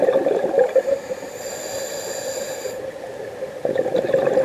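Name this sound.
scuba regulator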